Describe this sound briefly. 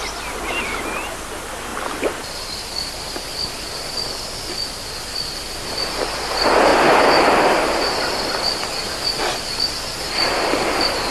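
Night ambience of a steady high insect trill, pulsing finely.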